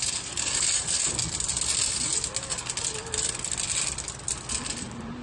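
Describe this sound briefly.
Dry cat kibble poured from a plastic scoop onto a large metal tray.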